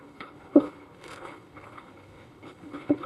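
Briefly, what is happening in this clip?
Phone retail box and its packaging being handled on a table: scattered light taps and clicks.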